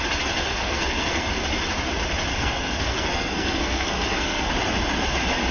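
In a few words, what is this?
freight train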